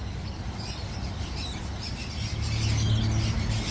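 Many caged pet birds, small parrots such as conures, cockatiels and lovebirds, squawking and chirping together, getting louder about two and a half seconds in, over a low steady hum.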